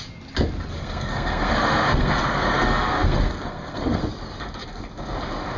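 A padlock and metal hasp being unfastened with two sharp clicks, then a storage unit door being opened: a loud, noisy run of about three seconds with a couple of thumps, fading near the end.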